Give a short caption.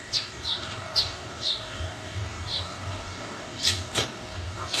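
Electric arc welding from a small inverter welder: the arc crackles in short, sharp strikes and sputters.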